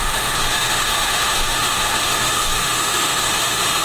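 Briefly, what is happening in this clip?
Heat gun blowing hot air in a steady hiss, softening single-wall 3D-printed plastic supports.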